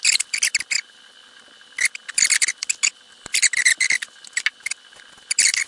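Handling noise from a subwoofer being moved about on a cardboard box: four short spells of quick, crisp scraping and crinkling rustles, with a faint steady high whine behind them.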